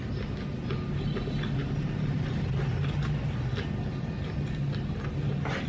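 Close-miked chewing of a fresh Vietnamese spring roll (rice paper, lettuce, shrimp): soft wet mouth clicks and smacks, with a few sharper clicks about five and a half seconds in.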